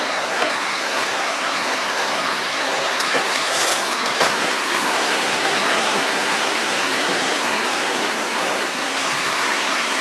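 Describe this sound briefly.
Steady rushing of a stream or creek, its loudness jumping suddenly up or down several times.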